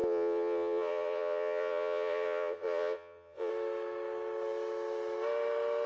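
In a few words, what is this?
steam locomotive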